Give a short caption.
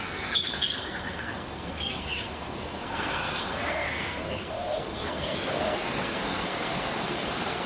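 Many birds chirping and calling in a netted walk-through aviary, opening with a rapid chattering series of high calls.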